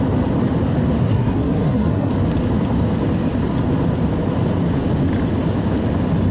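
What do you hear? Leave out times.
Steady, low road and engine noise from a moving car, with a few faint ticks scattered through it.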